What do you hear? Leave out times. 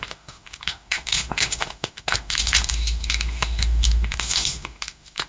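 Empty plastic water bottle crackling and crinkling as it is wrung tighter and tighter by hand, squeezing the air inside under the loosely fitted cap so that the cap will pop off. Quick sharp crackles throughout.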